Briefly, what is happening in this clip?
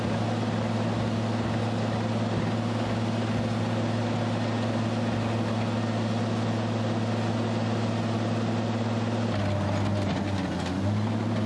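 Hammel mobile shredder's diesel engine running in a steady drone while the machine crunches and tears through a car body in its hopper.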